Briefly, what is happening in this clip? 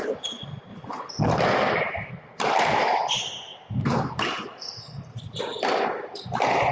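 Squash rally.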